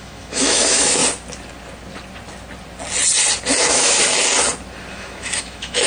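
Slurping kalguksu noodles: four loud, breathy sucking bursts, two of them back to back in the middle.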